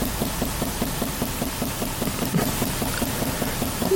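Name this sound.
vibration motor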